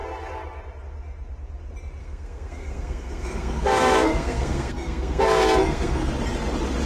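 Locomotive horn: a blast dies away about half a second in, two short loud blasts follow about four and five and a half seconds in, and a longer blast begins near the end. Under the horn runs the steady low rumble of the passing train.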